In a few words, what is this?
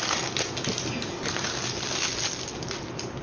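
plastic bag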